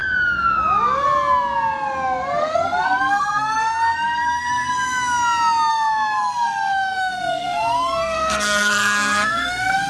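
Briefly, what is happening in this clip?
Fire truck sirens.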